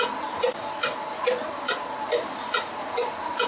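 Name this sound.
clock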